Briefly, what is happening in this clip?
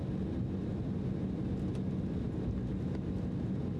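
Cabin noise of an Embraer E190 airliner taxiing: its twin turbofan engines running at low taxi power, a steady drone with a faint high whine above it.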